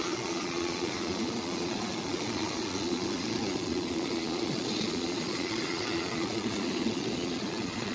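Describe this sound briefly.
Double-stack intermodal freight train's container cars rolling past close by.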